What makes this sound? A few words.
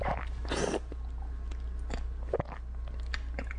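eating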